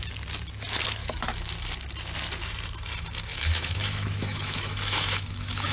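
Thin clear plastic bag crinkling and rustling in irregular bursts as a blouse is handled and taken out of it.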